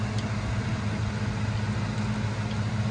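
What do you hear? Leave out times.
Seafood and green onion pancake batter sizzling on a hot griddle over a steady low hum.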